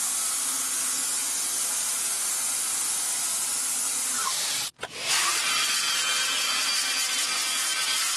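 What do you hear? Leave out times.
Belt grinder running with steel held against the abrasive belt, a steady grinding hiss as scale is ground off a forge-welded plane blade.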